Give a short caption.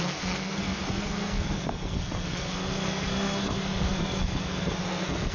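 Quadcopter drone's motors and propellers whirring steadily with a thin high whine over the hum.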